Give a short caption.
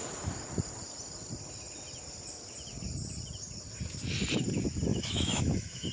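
Insects, crickets or cicadas, trilling steadily in a high pitch with short repeating chirps.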